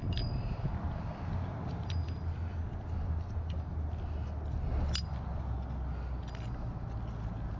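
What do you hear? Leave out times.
Metal clinking and rattling of a galvanized folding grapnel anchor being handled.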